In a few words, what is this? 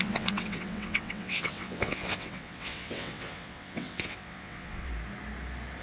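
clicks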